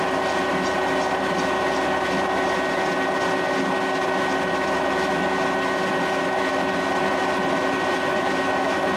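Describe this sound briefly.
UT16PM lathe running steadily with a tube blank spinning in the chuck against a bearing roller that trues it. The drive gives a steady whine of several tones, with a faint, rapid, regular ticking over it.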